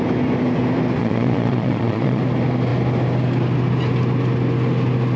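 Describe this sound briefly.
Airliner cabin noise in level flight.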